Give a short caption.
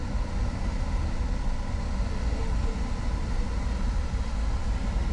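Steady low rumble of a long-distance coach on the move, its engine and road noise heard from inside the passenger cabin.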